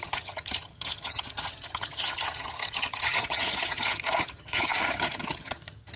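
Wrapper of a Topps baseball card pack crinkling and tearing as it is ripped open by hand, in a dense crackle that is loudest about four and a half seconds in. Then fainter rustles follow as the cards come out.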